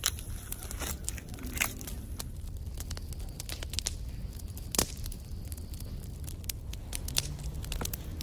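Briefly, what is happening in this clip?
Wood logs burning in a metal campfire ring, crackling with irregular sharp pops over a low steady rumble of the flames.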